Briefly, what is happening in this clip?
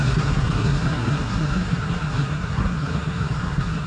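Honda Valkyrie's flat-six engine under way.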